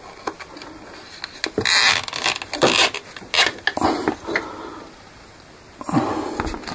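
Plastic cable ties being pulled tight through holes in a plastic radiator grille: a cluster of short, sharp ratcheting zips and plastic clicks from about two to four and a half seconds in. Softer rustling and knocking of the grille being handled near the end.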